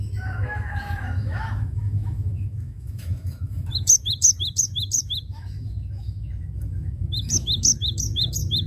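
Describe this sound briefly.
Cinereous tit (gelatik batu) singing.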